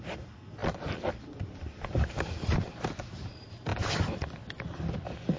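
Irregular footsteps and knocks with rustling handling noise, as someone carrying the camera moves about on a staircase; the sharpest knocks come a couple of seconds in.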